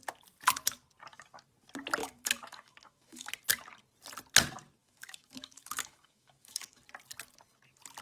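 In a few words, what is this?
slime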